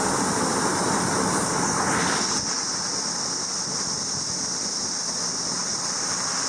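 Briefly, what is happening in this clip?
A waterfall of about ten metres plunging into a pool: a steady, loud rushing hiss of falling water.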